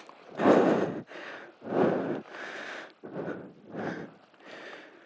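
A man breathing heavily right at a helmet-camera microphone, with loud, quick breaths in and out about once a second. He is out of breath from the hard work of hauling branches.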